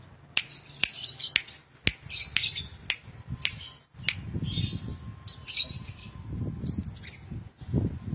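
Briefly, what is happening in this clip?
Lovebirds giving short, shrill chirps in scattered clumps.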